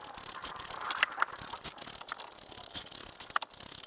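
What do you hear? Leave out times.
Dry pine boards being handled and stacked, with scattered light clacks and knocks of wood against wood.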